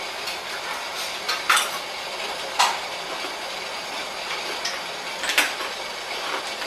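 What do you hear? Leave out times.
Stainless steel pot of water heating on a gas burner: a steady hiss with irregular sharp ticks and pops as the pot and water heat toward the boil.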